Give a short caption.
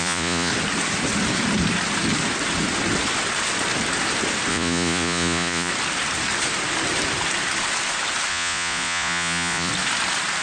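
Steady rain falling on tree leaves.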